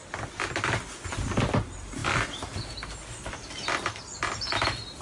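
Soft rustles and light knocks of a person moving and handling the clothes she is wearing, with faint bird chirps in the background.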